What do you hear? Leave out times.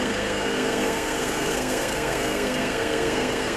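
A small engine running steadily, with the hiss of a high-pressure spray jet as a marble statue is washed down during cleaning.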